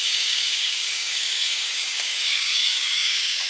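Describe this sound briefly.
Steam from a steam iron hissing steadily as a wool collar seam is pressed.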